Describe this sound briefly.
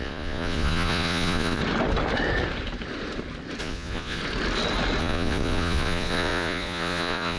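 Mountain bike riding down dry dirt singletrack: tyres rolling over dirt and leaves and the bike rattling over bumps, with a steady high whir that comes and goes, the rear hub buzzing while the rider coasts.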